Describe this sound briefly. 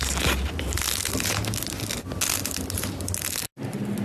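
Hands poking, pressing and squeezing slime, giving dense runs of small crackling clicks and pops.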